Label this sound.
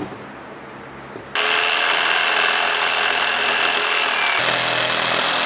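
jigsaw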